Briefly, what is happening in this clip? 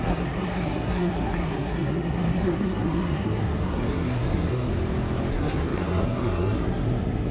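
Onboard sound of a go-kart engine running under load as the kart laps an indoor track. Its pitch rises and falls with the throttle through corners and straights, with no break.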